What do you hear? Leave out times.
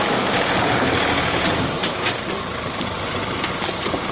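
John Deere compact tractor's diesel engine working under load, its pitch rising and falling as the front loader pushes into and lifts a pile of logs.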